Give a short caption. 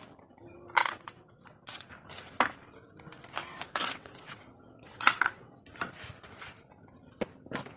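A clear plastic food tub clattering on a concrete floor.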